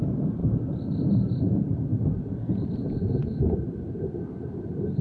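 Thunder rolling: a long, loud low rumble that starts suddenly and swells and eases over several seconds, with faint high-pitched chirps in short runs every second or two.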